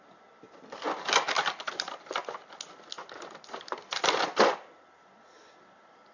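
Hands handling small action-figure armour parts: a quick run of light clicks, rattles and crinkling rustles that stops about four and a half seconds in.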